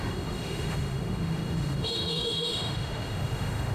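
A vehicle horn sounds once, briefly, about two seconds in, over a steady low rumble of street traffic.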